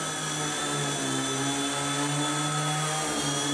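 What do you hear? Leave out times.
4-channel micro RC helicopter (H120), a single-main-rotor model, flying with its battery-powered electric motor and rotor whining steadily. The pitch rises and falls as the throttle is worked.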